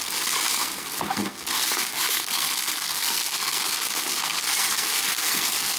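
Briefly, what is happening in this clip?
Plastic bubble wrap crinkling and rustling as hands grip it and pull it around a boxed unit, a dense run of small crackles.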